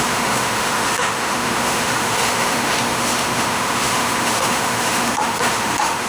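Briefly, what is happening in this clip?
Chicken pieces frying in oil and nihari masala in an open pan, with a steady sizzle.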